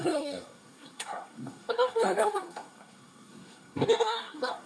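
Toddlers giggling and laughing in several short bursts.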